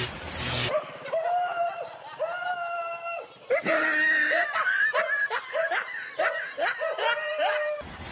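A dog barking repeatedly and people laughing, the laughter thickest from about three and a half seconds in.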